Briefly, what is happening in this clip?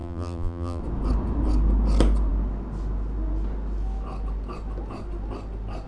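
Fabric scissors cutting through dress cloth on a table: a run of short, crisp snips as the blades close.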